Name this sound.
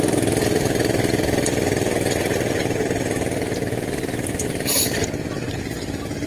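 vehicle engine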